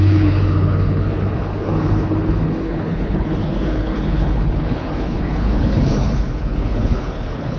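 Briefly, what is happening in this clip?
Road traffic passing close by on a highway, including a large container truck, with a steady low engine hum and the rush of the vehicles going past.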